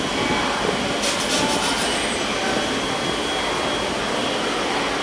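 DKZ16 metro train at an underground platform, with a steady rushing noise from the train and station. The train starts to pull out of the station in the second half.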